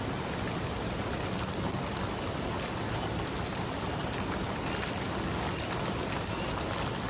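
Dry macaroni poured from a plastic bag into a pot of water: light crinkling and small ticks and patters, over a steady rushing noise.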